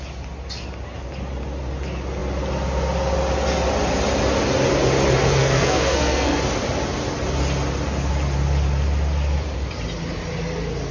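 A motor vehicle's engine running, growing louder through the middle and dropping back about ten seconds in.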